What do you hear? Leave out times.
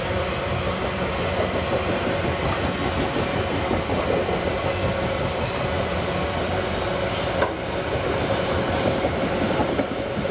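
Freight train wagons rolling past: a steady rumble of steel wheels on the rails with a clickety-clack, a steady high whine over it and a few sharp clanks.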